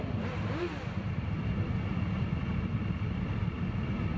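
Motorcycle engine idling, a steady low rumble.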